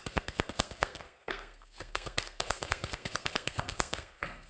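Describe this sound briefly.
A deck of tarot cards being shuffled by hand: quick runs of sharp card clicks.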